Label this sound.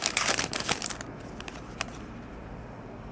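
trading cards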